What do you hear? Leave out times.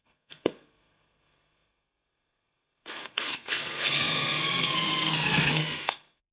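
Electric drill boring a hole into a wooden strip.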